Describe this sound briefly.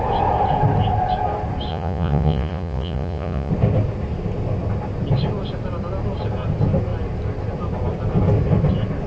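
Running noise of a 285 series sleeper train heard inside a sleeper compartment: a steady low rumble from the moving train.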